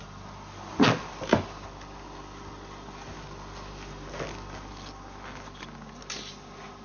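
Two sharp knocks about half a second apart, then a few fainter taps, over a steady low hum.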